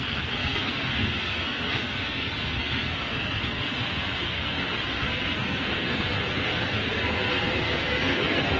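A Stadler FLIRT3 electric multiple unit approaching along the platform track; its steady running noise grows gradually louder as it nears.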